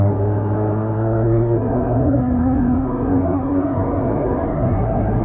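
BMW E46 M3's S54 straight-six with a Supersprint exhaust, pulling steadily in gear, its pitch rising slowly as the revs climb.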